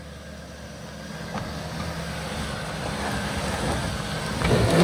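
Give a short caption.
4WD's engine revving under load on a rocky climb, getting steadily louder.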